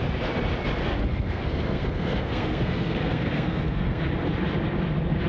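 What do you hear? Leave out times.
Three-engine McDonnell Douglas MD-11F freighter climbing out after takeoff, its jet engines running at climb power. The sound is loud and steady.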